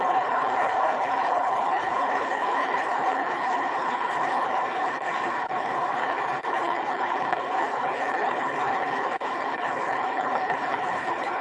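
Local train running steadily along the Ōu Main Line between stations, heard from inside the carriage: a continuous rolling rumble and wheel-on-rail noise.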